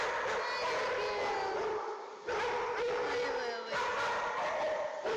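Several dogs barking and yipping at once, loud and almost without a break, dipping only briefly about one and a half and three and a half seconds in.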